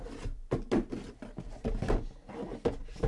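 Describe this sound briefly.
Packing tape on a cardboard case being slit and torn open.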